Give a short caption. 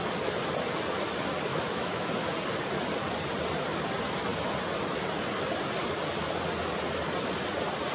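Steady, even rushing hiss that holds level throughout.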